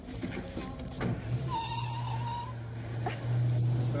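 A car pulling away: its engine runs with a steady low hum from about a second in, with a brief high whine in the middle and a couple of sharp clunks.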